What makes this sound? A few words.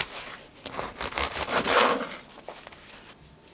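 bread knife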